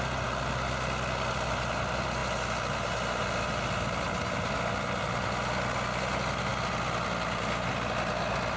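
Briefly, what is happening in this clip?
John Deere 7810 tractor's six-cylinder diesel engine working steadily under load while pulling a reversible plough, growing louder as the tractor comes up close.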